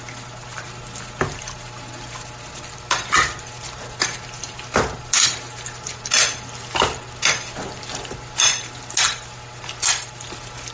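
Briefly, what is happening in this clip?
A metal spoon clinks and scrapes against a glass bowl as seasoned chicken breast is mixed.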